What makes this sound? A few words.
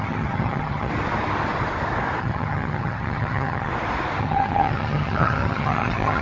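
car engine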